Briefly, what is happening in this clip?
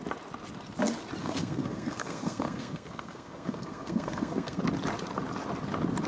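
Wind buffeting an action camera's microphone in an uneven low rumble, with scattered sharp clicks and knocks.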